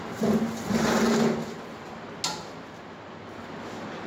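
Hydraulic paper plate making machine running, its pump motor steady underneath; a hum with a hiss swells for about a second, then a single sharp click comes about halfway through.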